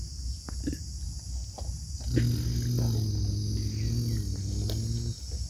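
A small electric motor in a toy excavator hums low and steady. It stops just after the start and runs again for about three seconds from about two seconds in. Insects chirp high and steady throughout, with a few light clicks of plastic and dirt.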